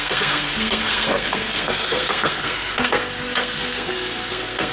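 Chicken, tomato, olives and peas frying with a loud sizzle in a stainless steel saucepan while a wooden spoon stirs them, clicking against the pan again and again. The sizzle dies down a little toward the end as the stirring quiets it.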